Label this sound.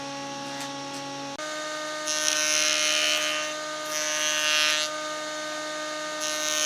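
woodworking machine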